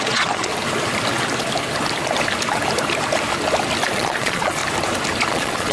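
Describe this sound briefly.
Muddy water swirling and churning steadily in a whirlpool, with scattered small clicks and splashes.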